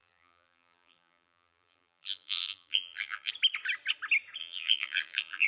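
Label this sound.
bulbul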